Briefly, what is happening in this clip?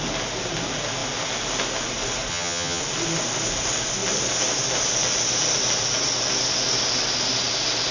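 Phantom Fireworks H-131A Smokeless Celebration Candle, a sparkler cake fountain, burning with a steady spraying hiss.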